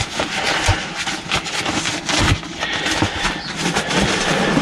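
A dry bag of clothes being rolled and pressed to squeeze the air out: crinkly rustling of the bag's fabric with small knocks, and a louder burst of rustling near the end.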